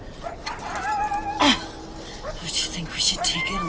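A woman's close, high-pitched whimpering and murmuring vocal sounds with sharp breaths, and a few spoken words near the end.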